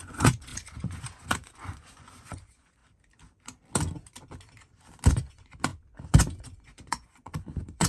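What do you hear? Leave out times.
Hands working a Filofax apart: the metal ring mechanism clinking and knocking while the fabric lining is pulled and peeled from its boards. The result is irregular sharp clicks and scrapes with rustling between them.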